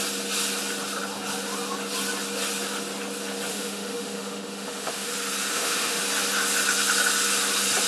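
Onion and spice masala, thinned with a little water, sizzling in a non-stick kadai and stirred with a wooden spatula that rubs and scrapes the pan, over a steady low hum.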